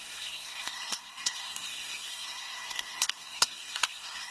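Small plastic and metal parts of an RC helicopter frame clicking and tapping as they are taken apart by hand, about half a dozen short clicks, over a steady hiss with a faint steady whine.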